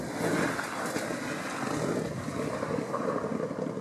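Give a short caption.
Rally car engine at high revs approaching on a dirt road. Its pitch climbs.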